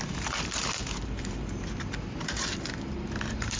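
Plastic wrapper crinkling and rustling in the hands as trading cards are handled, in a few short bursts: about half a second in, about a second in, and twice more near the end.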